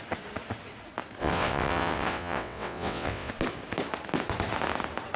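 Aerial fireworks shells bursting: a rapid series of sharp bangs and pops over a continuous crackle. It thickens and grows louder about one and a half seconds in, and the loudest bang comes past the middle.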